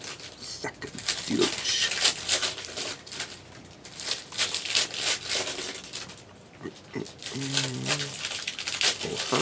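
Foil trading-card pack wrappers crinkling and rustling as they are handled, a run of short, irregular crackles.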